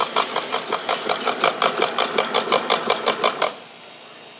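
Model paddle-wheel boat's small electric motor and drive turning its can-and-popsicle-stick paddle wheels, a rapid, even clacking of about six clicks a second that stops suddenly about three-quarters of the way through. It is the chuffing sound the owner likens to a steam engine.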